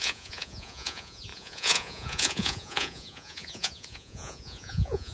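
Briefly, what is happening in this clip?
Scattered light clicking and rattling of a small metal chain and bamboo slats as a baby macaque struggles in a person's hand.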